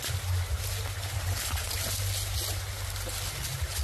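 A stick poking and scraping among dry leaves on the ground, with footsteps on the leaves: scattered sharp crackles and clicks over a steady low rumble.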